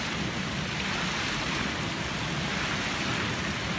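Outdoor fountain water running and splashing steadily into a shallow stone pool.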